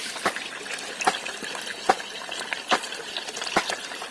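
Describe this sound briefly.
Groundwater flowing out of a borewell's casing pipe by itself, with no pump running, and trickling and pouring over the ground.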